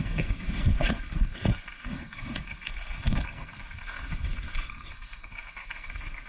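Handling noise from a handheld camera being swung about: several sharp knocks and rubbing, the loudest about half a second in and again halfway through. Under it, a steady high hum of night insects.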